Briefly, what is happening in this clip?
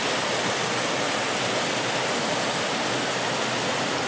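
Rushing water of a rocky trout stream tumbling over small cascades, a steady hiss.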